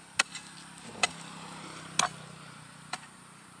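Steel hoe blade chopping into hard, compacted soil, four strikes about a second apart, the third the loudest. A low steady hum runs under the middle strikes.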